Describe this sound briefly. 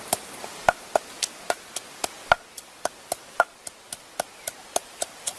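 Wooden pestle pounding chillies in a wooden mortar.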